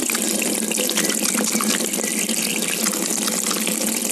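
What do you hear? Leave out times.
Water running from a chrome washbasin tap and splashing over hands being washed in the sink.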